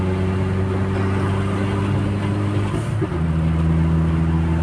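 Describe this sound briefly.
Turbocharged Audi A3 engine, tuned to about 250 hp, running while driving. The engine note holds fairly steady revs with a few brief breaks in pitch.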